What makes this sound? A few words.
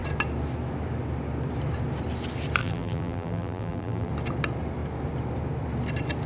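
screwdriver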